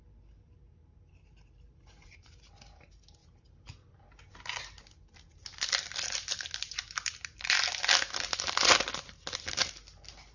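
A 2021-22 Upper Deck Extended Series hockey card pack being torn open, its wrapper tearing and crinkling. Faint rustling begins about two seconds in, then comes loud tearing and crinkling in two long stretches from about six seconds until shortly before the end.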